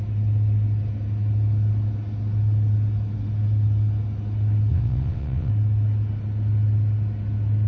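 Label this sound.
aircraft engine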